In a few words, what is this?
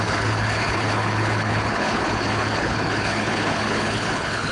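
motor grader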